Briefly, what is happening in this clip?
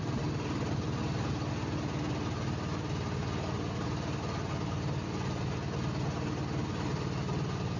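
A river boat's motor running steadily at an even speed, a constant low hum with no change in pitch.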